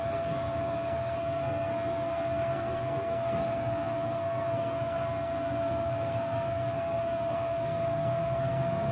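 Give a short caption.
A steady hum with one constant, unchanging whining tone over a low rumble, running without a break.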